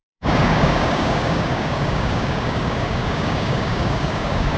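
Sea surf washing and surging among shoreline rocks, a steady rushing wash. The sound drops out completely for a moment near the start.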